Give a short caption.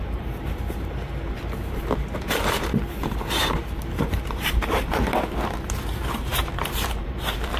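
Plastic wrapping of a trading card hobby box and its packs being crinkled and torn open by hand.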